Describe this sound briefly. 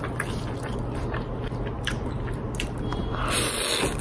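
Close-up eating sounds: a person chewing hakka noodles and chili chicken.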